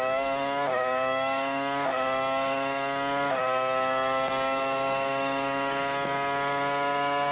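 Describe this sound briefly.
1999 McLaren Formula One car's Mercedes 3.0-litre V10, heard from the onboard camera, accelerating hard out of a corner.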